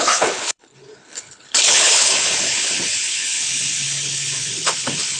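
Steam hissing inside a temazcal steam bath as water hits the heated stones; the hiss starts suddenly about two seconds in and slowly dies down.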